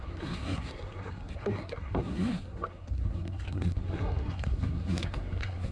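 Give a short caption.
Kayak paddling: the paddle dipping and splashing in the water, with scattered drips and small knocks. A steady low wind rumble sits on the microphone underneath.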